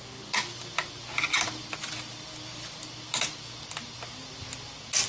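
Light plastic clicks and taps from fingers working at a laptop keyboard's ribbon-cable connector latch: a few scattered clicks, a quick double click a little after a second in, and the loudest just before the end.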